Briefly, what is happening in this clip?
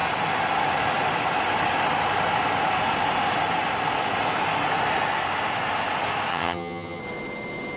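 Steady turbine and rotor noise heard inside an AgustaWestland EH-101 Merlin helicopter in flight. It switches abruptly several times between a louder rush and a quieter stretch that carries a steady high whine.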